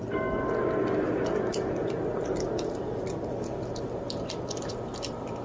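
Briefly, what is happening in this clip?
Pomeranian puppy chewing on a small treat: faint, irregular little crunching clicks from its teeth.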